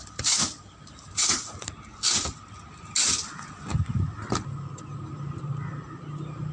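Swishing strokes driving standing water off the surface, about one a second. A sharp click comes near the middle, then a steady low motor hum.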